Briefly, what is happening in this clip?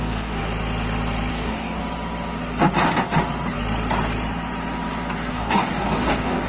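Cat 416E backhoe loader's diesel engine running steadily while the backhoe arm digs, with a few sharp knocks now and then.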